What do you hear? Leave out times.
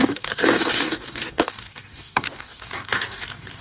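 Bottles, bowls and ingredients being set down and moved about on a wooden table: a run of clinks and knocks.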